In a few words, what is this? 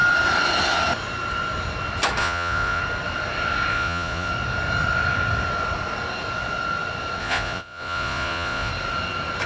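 jet engine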